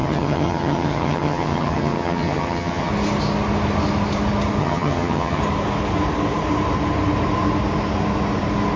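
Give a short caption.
MTR M-Train metro train heard from inside the car as it runs through the tunnel: steady wheel and track rumble with the whine of the traction motors.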